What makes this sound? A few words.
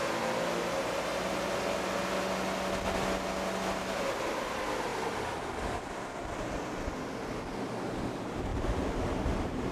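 diesel engine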